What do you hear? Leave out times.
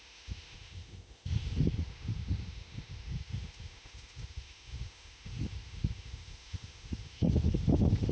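Wind buffeting the microphone in irregular low rumbling gusts.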